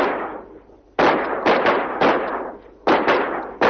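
Rifles fired in single shots by several shooters: about seven irregularly spaced cracks, each trailing off in a long echo.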